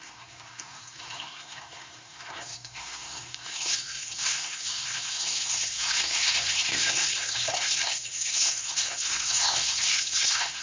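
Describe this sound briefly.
Washing up at a stainless steel sink.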